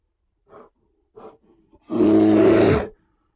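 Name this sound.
bear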